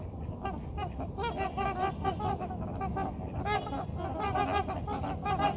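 A flock of trumpeter swans calling: many short, horn-like honks overlapping in a continuous chorus. These are the calls swans trade with their family before taking off.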